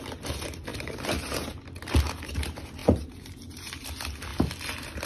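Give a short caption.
Paper and plastic rustling as newspaper wrapping is crumpled and pulled off ceramic plates taken from a nylon shopping bag.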